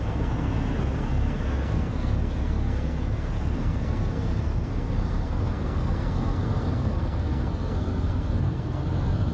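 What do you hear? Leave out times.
Semi-truck diesel engines giving a steady low rumble as the tractor-trailers pull away one after another.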